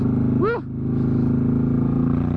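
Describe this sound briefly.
2005 Suzuki Boulevard M50's V-twin engine running steadily under way, heard from the rider's seat.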